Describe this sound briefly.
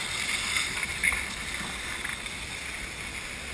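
Skis sliding and scraping over groomed snow, a steady hiss with a few short sharper scrapes, while wind rumbles on the microphone of a camera carried by the skier.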